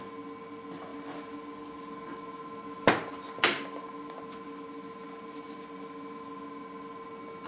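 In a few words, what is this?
MIG welder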